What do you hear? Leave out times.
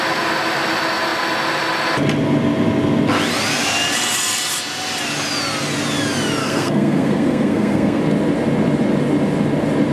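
Vertical milling machine drilling a small hole in a steel part, its motor and spindle running with a steady whine.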